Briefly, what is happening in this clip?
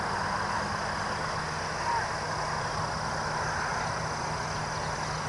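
Wetland ambience: a steady high-pitched insect drone, with a continuous hiss of background noise and a low steady hum underneath.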